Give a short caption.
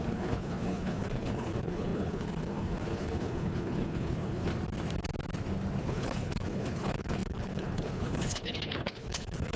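Scania K280UB bus under way, heard from inside the cabin: its 9.3-litre five-cylinder Scania DC9 diesel running through the ZF Ecomat automatic gearbox, over a steady rumble of road and tyre noise, with scattered rattles and knocks from the body.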